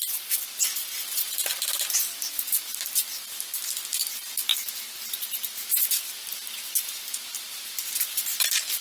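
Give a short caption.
Light clicks, crackles and rubbing from gloved fingers working chair-joint glue in around a wooden table leg.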